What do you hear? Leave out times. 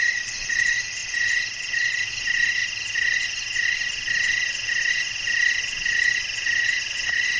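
Night chorus.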